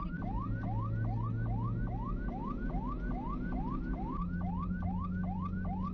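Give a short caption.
Ambulance siren on a fast yelp.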